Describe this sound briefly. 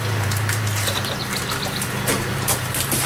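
Close-up sounds of a tabby cat with its head down at a child's hands: scattered soft clicks and ticks over a low steady drone.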